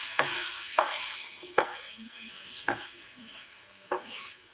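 Spatula stirring thick paneer masala gravy in a nonstick kadai, with about five light knocks of the spatula against the pan, roughly a second apart.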